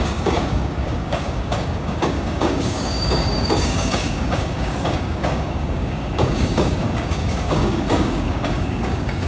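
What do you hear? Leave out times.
Freight cars (tank cars and box cars) rolling past: a steady low rumble of steel wheels with repeated clacks as the trucks cross rail joints.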